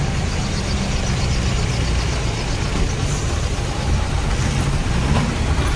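Bus engines idling, a steady low rumble.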